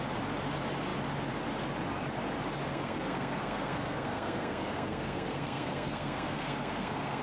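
Steady engine rumble with a low, even hum, under a constant rushing noise, typical of fire apparatus running at the scene.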